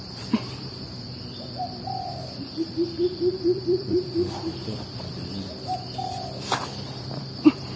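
Steady high insect drone in dry forest, with a bird's short call repeated every few seconds and, in the middle, a fast run of about eight low notes. A few sharp knocks from a hand hoe digging into the soil; the loudest comes near the end.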